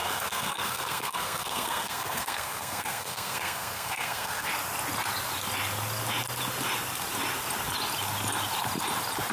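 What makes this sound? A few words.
horse hooves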